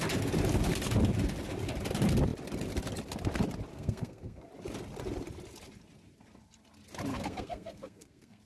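Pigeons' wings clattering as several birds flap and take off inside a wooden loft, with pigeons cooing. The flapping is loudest for the first couple of seconds, dies down, and comes again briefly near the end.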